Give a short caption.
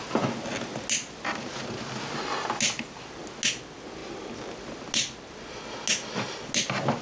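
A desk lamp's switch clicking on and off repeatedly.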